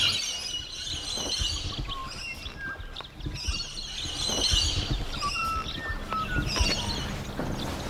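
Small birds chirping and twittering on and off over a low, steady background rumble.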